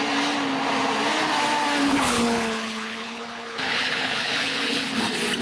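Hyundai i20 WRC rally car's engine running hard on a gravel stage. Its note drops in pitch with a loud rush of noise as it passes, about two seconds in, then fades. From about three and a half seconds in, a rally car's engine revs up and down close by as it goes past.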